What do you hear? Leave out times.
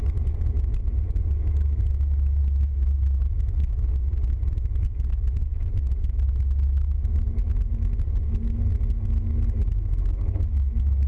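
Vehicle engine and road noise heard from inside the van's cab while driving: a steady low rumble that holds evenly throughout.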